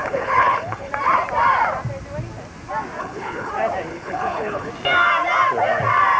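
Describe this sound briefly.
Many voices overlapping at once, players and spectators talking and calling out at a football game.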